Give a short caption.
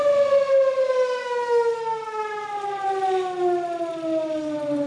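DC drive motor and ReGenX generator test rig running with a steady high whine.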